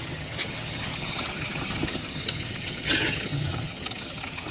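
Sardines and egg sizzling in oil in an electric cooking pot as the liquid cooks off, a steady hiss broken by a few sharp pops.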